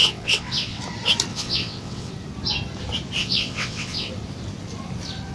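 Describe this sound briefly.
Birds chirping.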